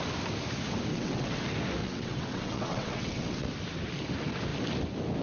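Wind buffeting the camcorder's microphone: a loud, gusty rush of low noise.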